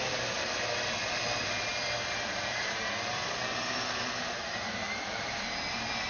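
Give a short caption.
3W16-10 agricultural spraying drone's propellers and electric motors running in flight.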